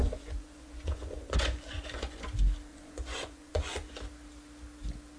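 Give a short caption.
Cardboard and plastic wrap being torn and crinkled by hand as a Topps Finest football card box and its wrapped mini boxes are opened: a string of sharp, irregular tearing and rustling sounds.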